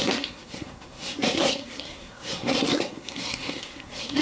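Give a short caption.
Broccoli salad being tossed and stirred in a large mixing bowl.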